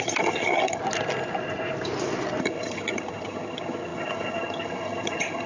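Two sharp knocks about a third of a second apart, followed by brief scuffing, as a person clambers over a concrete ledge towards a ladder. A faint steady hum sits underneath throughout.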